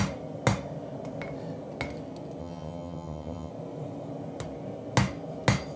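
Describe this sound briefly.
Hand hammer striking a hot Damascus steel blade on an anvil while forging its point.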